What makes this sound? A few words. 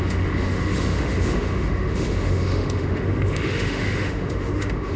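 fishing reel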